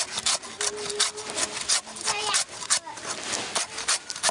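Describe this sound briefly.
Cleaver chopping spring onions on a thick wooden chopping block: a quick, irregular run of blade strikes on the wood.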